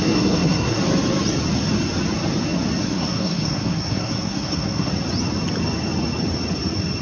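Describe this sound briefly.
Steady outdoor background drone with a constant high-pitched whine, broken by a few brief high chirps.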